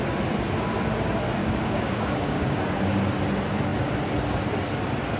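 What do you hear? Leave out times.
Steady hubbub of a busy indoor exhibition hall: an even hum with faint, indistinct voices in the background.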